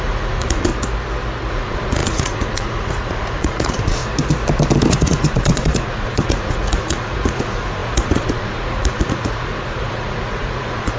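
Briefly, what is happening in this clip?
Typing on a computer keyboard.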